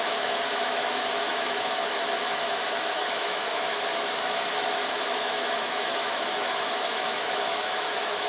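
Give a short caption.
Dell PowerEdge 2950 rack server running.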